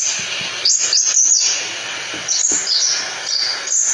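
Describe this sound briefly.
Crimson sunbird singing.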